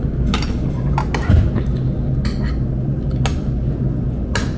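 Light clicks and clinks of eating at a table, about six in five seconds, over a steady low hum.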